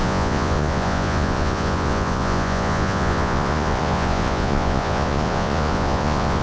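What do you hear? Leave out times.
Motorcycle cruising at steady highway speed: a steady engine note under a loud, even rush of wind and road noise.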